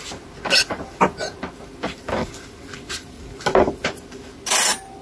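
Tableware handled off-picture: scattered light clicks and knocks, then a few louder short clatters and scrapes in the last two seconds.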